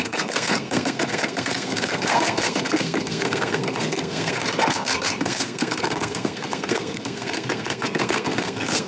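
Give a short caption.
Metal scraper blade scraping caked dirt and rust off the wire bars of an old fan guard, in short irregular strokes.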